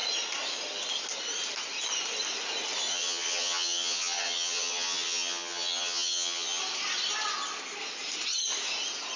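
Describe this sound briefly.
Sulphur-crested cockatoos feeding at a hanging seed bell: beaks crunching and cracking sunflower seeds.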